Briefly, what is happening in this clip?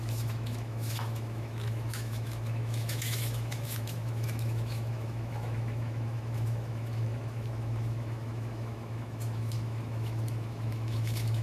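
A metal spoon knocks and scrapes now and then against an aluminium cooking pot.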